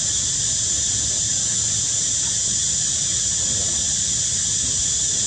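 Steady high-pitched insect chorus, a continuous shrill drone with no breaks, over a low steady rumble.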